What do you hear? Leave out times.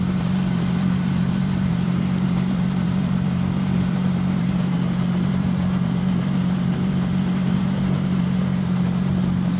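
A canoe's small outboard motor running at a steady, unchanging throttle, a constant low engine hum as the canoe travels across the lake.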